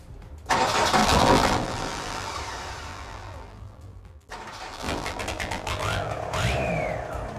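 VW 1.9 TDI AFN diesel engine in a T3 Syncro being started for the first time. It catches suddenly and loudly about a second in, runs down and cuts off abruptly after a few seconds, then is started again and runs with a fast diesel clatter while its speed rises and falls.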